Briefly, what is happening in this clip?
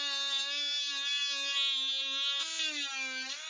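Small electric rotary tool spinning a felt polishing wheel against a steel blade, a steady high motor whine that starts right away.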